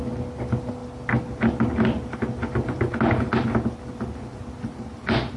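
Small clicks and taps of a stiff insulated wire and the plastic terminal block of a Siemens Sirius timer relay being handled as the wire is pushed into a terminal: a run of quick clicks in the middle and one sharper click near the end, over a faint steady hum.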